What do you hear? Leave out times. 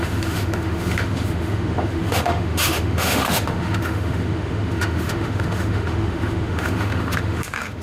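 Packaging handled by hand: plastic bags and wrap crinkling, cardboard and a foam insert scraping, and small hard parts clicking down on a stone countertop, in irregular bursts over a steady low hum.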